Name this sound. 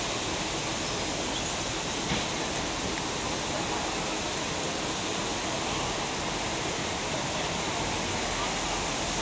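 ambience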